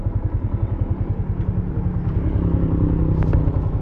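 Yamaha Sniper 150's single-cylinder four-stroke engine idling steadily, with an even low pulsing.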